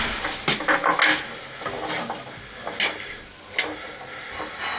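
Wooden matryoshka nesting doll being handled: a handful of short, sharp wooden clicks and knocks as the doll halves are pulled apart and knocked together, the loudest about a second in.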